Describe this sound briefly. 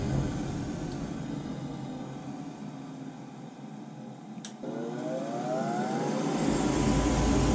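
Goodman furnace's draft inducer motor cycling on and off: it winds down.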